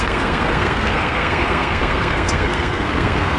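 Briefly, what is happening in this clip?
Steady rain falling, an even patter with scattered faint drop ticks.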